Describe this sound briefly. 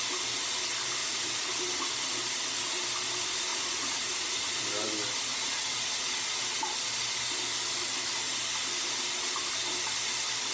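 Steady hiss of running water.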